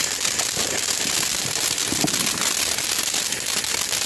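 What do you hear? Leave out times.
Ground fountain firework spraying sparks with a loud, steady hiss and dense crackle.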